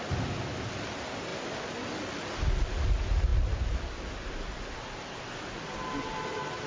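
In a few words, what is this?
microphone noise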